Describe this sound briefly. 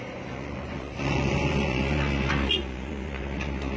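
Excavator diesel engine running steadily.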